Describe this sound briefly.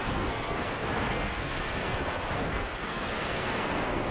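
Rushing white-water river noise around an inflatable raft, heavily mixed with wind buffeting the microphone.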